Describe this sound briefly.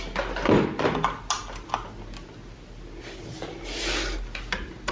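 Sharp clicks and knocks of a Euro power plug pushed into a wall socket and the rocker power switch on the back of a Strong 210 manicure drill's control unit being clicked, with a short rustle of the cable in between.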